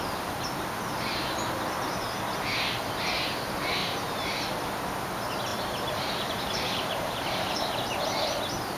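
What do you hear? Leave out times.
Outdoor ambience with wild birds chirping on and off.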